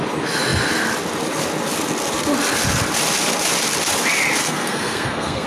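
Thin plastic bag crinkling and rustling as it is handled, with a cluster of sharp crackles from about two and a half seconds in and a couple of soft bumps.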